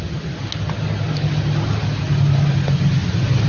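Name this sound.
motor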